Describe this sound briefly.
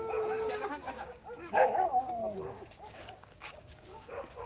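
A crowd of street dogs whining, yipping and now and then barking while they wait to be fed, with several long, drawn-out whines that fall in pitch.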